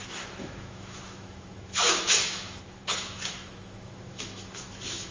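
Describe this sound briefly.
Masking tape being pulled and pressed around a spot repair on car bodywork: a string of short ripping sounds.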